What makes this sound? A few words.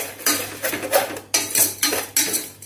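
spoon stirring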